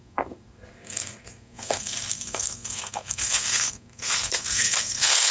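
Plastic packaging crinkling and rustling as a wig is taken out of its bag, in quick bursts that begin about half a second in and grow loudest near the end.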